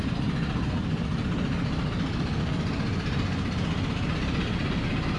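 Steady loud rumble and hiss of a gas-fired burner under a large wok of frothing liquid at a rolling boil.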